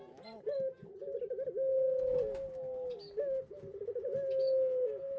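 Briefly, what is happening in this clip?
Ringneck (Barbary) doves cooing.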